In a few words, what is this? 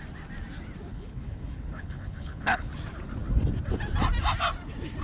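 goose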